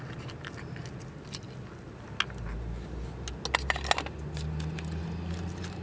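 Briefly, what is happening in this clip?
Metal camp cookware and utensils being handled: scattered clinks and knocks, in a few clusters, over a low steady rumble.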